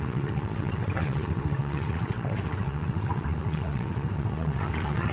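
Sea waves washing against the shore over a steady low rumble, with a couple of soft washes swelling up.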